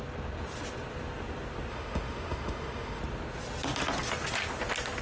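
A sheet of paper being picked up and handled: a run of sharp clicks and rustles starting near four seconds in, over a steady low room rumble.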